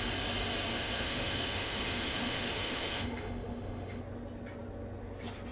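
Kitchen tap running hot water steadily into a glass measuring jug, shut off abruptly about three seconds in, followed by a couple of faint clicks.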